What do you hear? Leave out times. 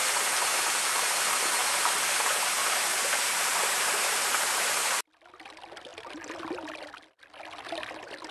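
Waterfall splashing onto rocks, a steady rush of water.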